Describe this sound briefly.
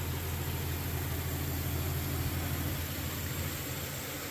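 1999 Jeep Cherokee XJ's 4.0-litre straight-six idling steadily, running smoothly with its newly fitted harmonic balancer pulley and serpentine belt turning.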